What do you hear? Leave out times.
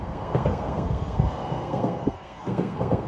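JR East E657 series electric train passing through a station at speed, its wheels knocking in rapid, irregular clacks over the rail joints above a steady running rumble.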